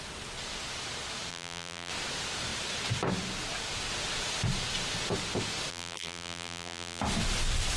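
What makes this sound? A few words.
handling knocks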